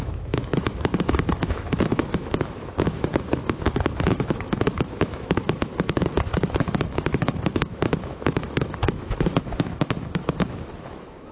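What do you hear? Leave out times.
Aerial firework shells bursting.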